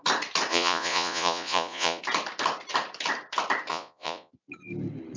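Hand clapping in a small room, about four or five sharp claps a second, stopping near the end. About a second before the end, a steady low hum and a high held tone begin.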